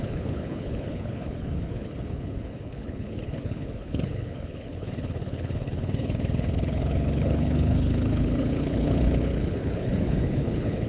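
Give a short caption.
Honda CBR250R single-cylinder engine running on the move, under heavy wind rumble on the camera microphone.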